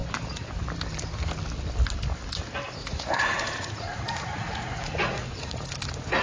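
A rooster crows once, about halfway through: a single call of about two seconds that starts sharply and then holds steady. Underneath, a large pan of chicken soup boils at a full rolling boil with a steady low rumble and scattered sharp clicks.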